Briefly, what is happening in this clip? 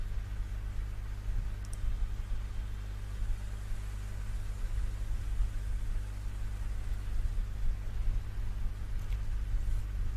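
Steady low hum with no speech.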